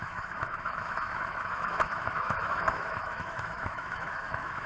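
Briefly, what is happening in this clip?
Märklin H0 model train running along the track, heard from the car carrying the camera: a steady whirring with frequent small clicks.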